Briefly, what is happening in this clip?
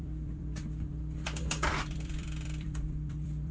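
Paper towels rustling and small taps on a plastic cutting board as rinsed fish fillets are pressed dry.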